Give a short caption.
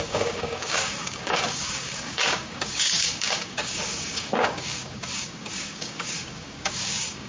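Hand brush sweeping wood shavings and debris across a workbench top into a plastic dustpan: repeated quick bristle swishes, with a few sharper knocks.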